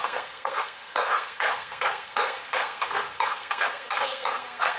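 A metal spatula stirring and scraping eggs as they scramble in sizzling oil and blended shallot-garlic paste in a nonstick wok. The strokes come quickly, about three a second, with a couple of sharper clacks of the spatula against the pan.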